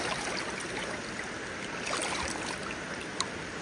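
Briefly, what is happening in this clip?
Steady rush of a shallow river.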